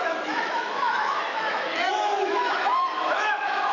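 Spectators shouting and talking over one another in a large sports hall, many voices at once, calling out to the fighters.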